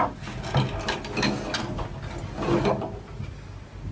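Wooden rungs of a rope ladder knocking and rattling as a cat climbs it: a string of faint, irregular knocks that dies away in the last second.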